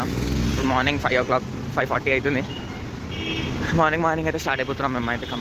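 Mostly speech, over a steady low rumble of city road traffic, with a short high tone a little past the middle.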